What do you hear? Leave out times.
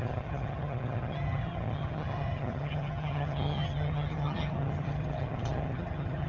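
Outdoor ball-field ambience.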